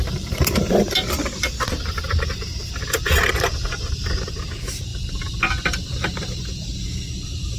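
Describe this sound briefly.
Scattered clinks, knocks and rattles of fishing gear (landing net, scale and rods) being handled on a boat deck, over a steady low hum.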